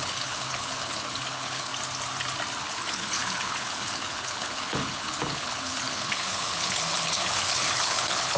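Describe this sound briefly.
Thin mutton kebabs deep-frying in melted ghee: a steady sizzle of tiny crackling pops, with a few sharper clicks now and then.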